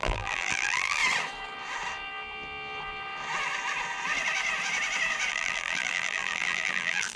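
RGT V2 1/24 mini crawler's electric motor and geared drivetrain whining steadily as it crawls slowly up a steep incline, the pitch wavering slightly as the load changes. A few knocks near the start as the truck is grabbed and set back down.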